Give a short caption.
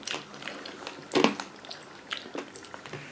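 Candy apples being bitten and chewed, the hard red sugar shell cracking and crunching over the apple flesh.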